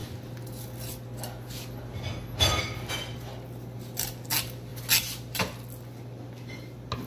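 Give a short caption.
A knife cutting and scraping along a sockeye salmon's backbone on a wooden cutting board, with scattered sharp clicks and knocks of the blade against bone and board.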